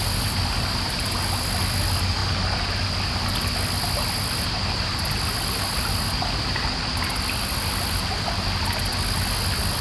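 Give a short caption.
Insects trilling in a steady high chorus.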